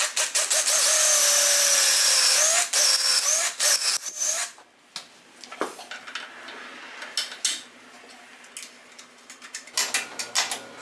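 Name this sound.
cordless drill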